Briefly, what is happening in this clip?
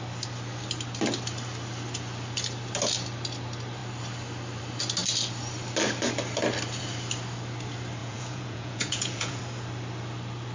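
Scattered short clicks and rattles of electrical wire leads and a wire stripper being handled at a refrigerator compressor's terminals, over a steady low hum.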